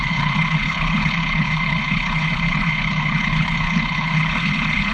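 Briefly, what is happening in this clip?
Motorcycle engine running on a rough dirt track, its pitch rising and falling again and again as the throttle is opened and closed, over a steady low drone.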